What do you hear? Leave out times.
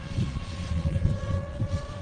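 Radio-controlled F-22 Raptor model plane flying overhead.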